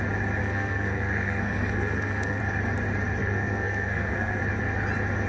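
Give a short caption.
Steady mechanical hum holding several constant pitches.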